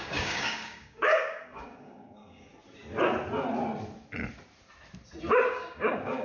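Husky barking and vocalizing in several short outbursts, the loudest about a second in and again about five and a half seconds in.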